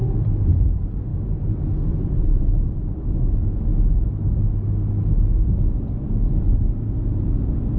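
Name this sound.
car engine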